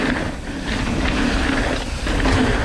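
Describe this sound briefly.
Mountain bike ridden fast down a dirt and gravel trail: tyres rolling and the bike rattling over the bumps, with wind rushing over the camera's microphone. Steady throughout, easing slightly for a moment a couple of times.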